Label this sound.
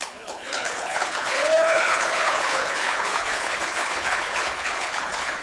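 audience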